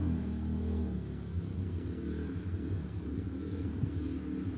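Off-road vehicle's engine heard from inside the cab, running under load on a steep muddy climb, its pitch rising and falling as it revs.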